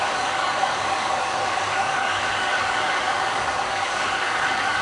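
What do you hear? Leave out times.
Heat gun running steadily.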